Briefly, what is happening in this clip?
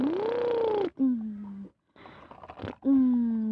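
A person making truck-engine noises with the voice while pushing a toy bulldozer: a string of drawn-out 'brrm' sounds that mostly sag in pitch, with short breaks between them.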